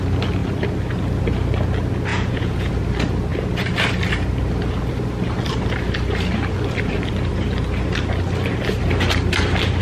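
Chewing and wet mouth smacks from people eating burgers and fries, with scattered short clicks, the loudest about three and a half seconds in and a cluster near the end.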